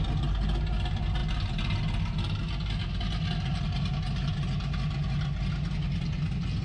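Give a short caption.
Big-block Mopar V8 of a 1970 Dodge Coronet, breathing through headers, 3-inch pipes and Flowmaster 40 series mufflers, idling steadily with a deep, loud exhaust note.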